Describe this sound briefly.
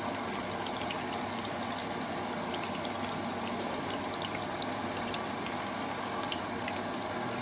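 Aubergine slices shallow-frying in hot oil in a pan: a steady sizzle full of small crackles and pops.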